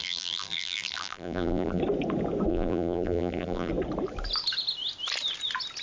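Small birds chirping in short, quick calls. About a second in they give way to a muffled, low rush of water heard underwater, and the chirping returns near four and a half seconds in.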